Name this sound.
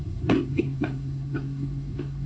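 chewing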